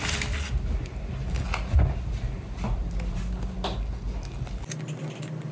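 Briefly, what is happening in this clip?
Paper and tape-covered paper cutouts being handled and unwrapped by hand.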